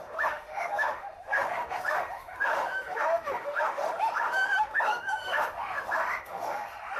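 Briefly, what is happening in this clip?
Several dogs in a pen barking over and over, their barks overlapping in a constant racket.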